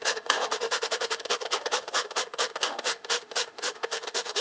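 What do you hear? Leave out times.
Whole nutmeg grated on a metal hand grater.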